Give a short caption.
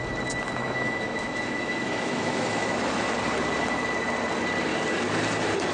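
Volvo sedan rolling slowly up a dirt and gravel driveway.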